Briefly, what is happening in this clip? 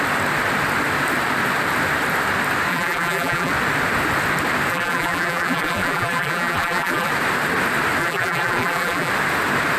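Steady rain falling, an even hiss that holds the same strength throughout.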